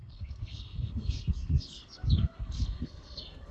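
Small birds chirping in quick, repeated short calls. An uneven low rumble of wind on the microphone comes and goes beneath them.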